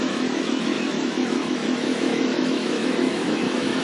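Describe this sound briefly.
A motor vehicle engine running with a fast, even flutter.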